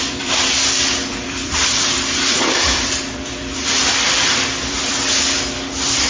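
Broom sweeping a hard floor: a series of brushing strokes, roughly one a second, with a louder scrape about two seconds in.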